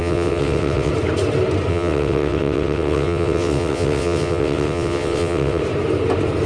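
A steady low hum runs throughout, with a few faint splashes as a hand rubs and swishes rice in a steel bowl of water.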